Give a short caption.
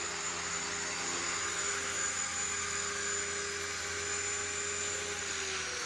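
Align T-Rex 500 electric RC helicopter's motor and rotors whining steadily.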